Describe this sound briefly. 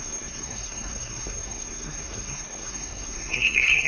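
Steady high-pitched insect trill.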